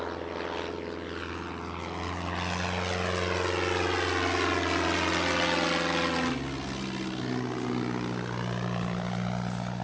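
Single-engine propeller plane flying over: a steady engine drone that grows louder, then drops in pitch about six seconds in as it passes overhead and moves away.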